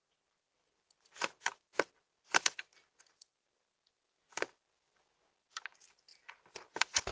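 A Eurasian magpie at the Ring camera: irregular sharp taps and knocks, a cluster about one to three seconds in, a single one near five seconds, and another cluster from about six seconds, ending in a longer, deeper rustle.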